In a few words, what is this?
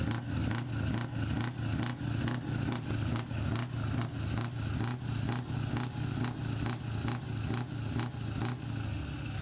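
truck engine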